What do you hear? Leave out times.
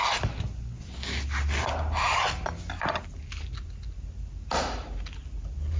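A kitchen knife cutting through a lemon on a wooden cutting board: short scraping slices through the fruit, with several sharp knocks as the blade meets the board.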